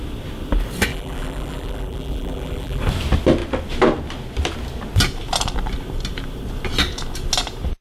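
A dog's plastic cone collar knocking and clinking against a stainless steel food bowl as it tries to eat: a string of irregular knocks and clinks, the loudest about halfway through, stopping suddenly near the end.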